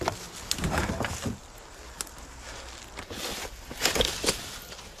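Irregular thumps, knocks and scuffs of a person moving about on foot and handling gear, loudest about a second in and again around four seconds in.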